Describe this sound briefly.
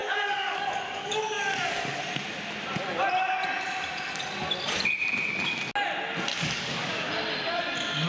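Ball hockey play in an indoor arena hall: many overlapping voices of players and spectators shouting and calling out, with scattered sharp clacks of sticks and the ball hitting the floor and boards.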